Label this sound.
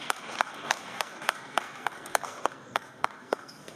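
clapping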